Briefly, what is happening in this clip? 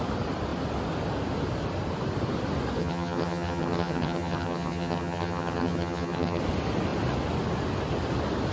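Fast mountain river rapids rushing over boulders: a steady, unbroken whitewater noise.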